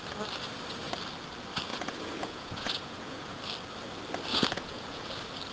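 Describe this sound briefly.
Honeybees buzzing around the hives, with scattered short crackles on top.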